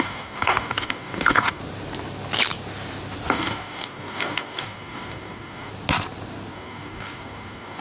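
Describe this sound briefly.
Painted wooden toy puzzle pieces knocking and scraping as they are lifted out of a wooden board and set down, a string of irregular clacks and clicks.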